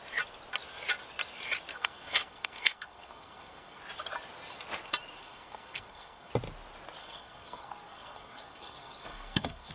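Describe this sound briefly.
Scattered knocks and taps of tools against peeled wooden posts while the posts are set and levelled.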